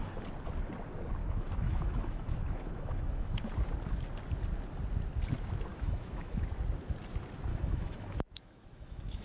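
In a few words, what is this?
river water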